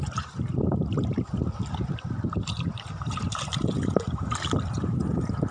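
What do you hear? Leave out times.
Shallow seawater splashing and lapping close by, over a low, uneven rushing noise that swells and dips.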